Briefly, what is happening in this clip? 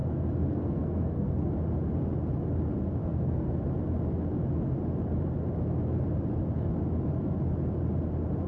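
Steady cabin noise inside a Boeing 737-700 in flight: its CFM56-7B engines and the airflow make a loud, even, low drone.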